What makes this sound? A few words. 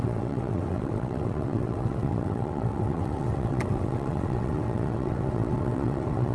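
car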